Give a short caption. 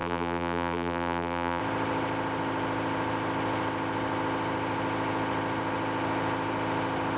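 The engine powering a belt-driven circular sawmill runs loudly as the big saw blade comes up to speed.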